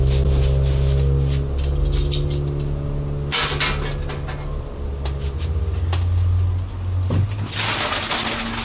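Aluminium foil crinkling as it is folded around a smoked brisket, starting near the end, after light clicks of tongs on the foil and one sharp clack about three and a half seconds in, the loudest sound. A steady low hum runs underneath.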